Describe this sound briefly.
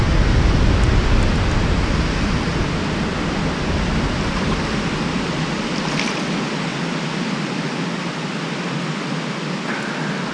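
Wind rushing over the microphone, mixed with the splashing of a hooked bass thrashing at the water's surface.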